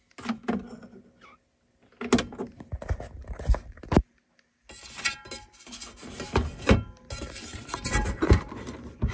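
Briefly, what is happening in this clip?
Clicks, knocks and metallic clatter as a Pioneer PL-600 turntable is handled and its aluminium platter lifted off.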